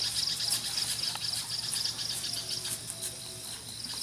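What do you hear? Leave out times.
Insects chirping in a steady, high-pitched, rapidly pulsing chorus, with a faint low hum underneath.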